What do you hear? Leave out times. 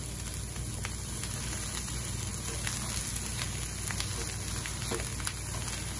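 Sliced onions sizzling as they fry in a hot nonstick pan with a little spray olive oil.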